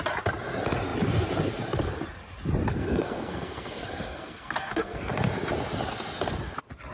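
Skateboard wheels rolling back and forth on a halfpipe ramp, a steady rumbling hiss broken by several sharp clacks of the board and wheels against the ramp.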